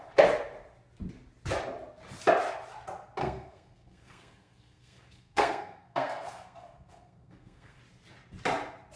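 A metal drywall knife scraping across a drywall wall in short swipes, about ten in all and often in pairs, each a quick scrape that fades within half a second.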